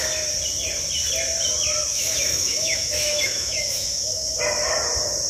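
Insects droning steadily at a high pitch, with birds chirping over it: quick falling chirps and a short low note repeated many times.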